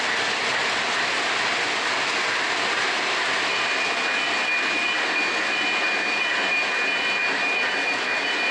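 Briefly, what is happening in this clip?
O gauge model trains rolling around three-rail track, a steady rolling rumble of wheels on the rails.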